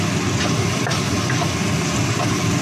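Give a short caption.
Wooden spatula stirring aromatics in a nonstick wok, with light ticks and taps of the spatula on the pan over a steady frying sizzle.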